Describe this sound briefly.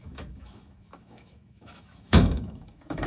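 A run of sharp knocks and thumps from a Bobcat B900 backhoe loader's cab, about six in all.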